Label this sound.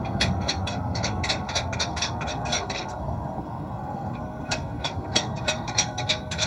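ratchet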